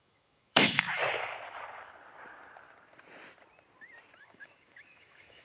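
A single gunshot at a coyote, about half a second in: a sharp crack followed by a long rolling echo that fades over about two seconds.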